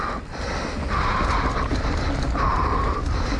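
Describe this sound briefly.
Mountain bike ridden fast down a dirt forest trail: a steady low rumble of tyres and wind on the camera, with constant small rattles and knocks from the bike over roots and bumps.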